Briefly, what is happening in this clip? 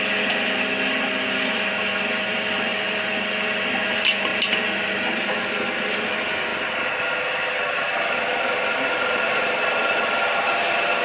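Motor-driven broom-handle pointing machine running with a steady hum.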